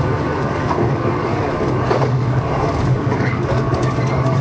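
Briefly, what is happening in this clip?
JR East 115 series electric train running along the track, heard from the driver's cab: a steady low hum over continuous wheel-on-rail running noise.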